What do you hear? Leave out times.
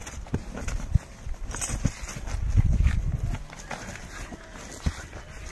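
A heavy draft mare moving and cropping grass close by: scattered soft clicks and thuds from her hooves and mouth.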